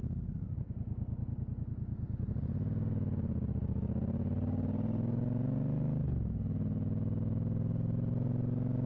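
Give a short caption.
Triumph Bonneville Bobber's 1200 cc parallel-twin engine and exhaust under way in slow traffic. The note rises and falls with small throttle openings.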